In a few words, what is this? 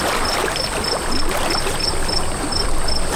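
boat paddling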